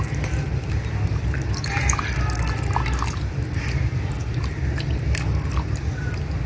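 Silicone spatula stirring thickening milk kheer in a pan, with soft scraping and scattered small clicks and pops. A steady low hum runs underneath.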